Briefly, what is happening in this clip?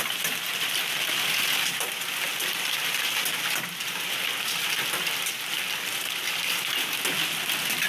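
Hail and rain pelting a wet paved driveway.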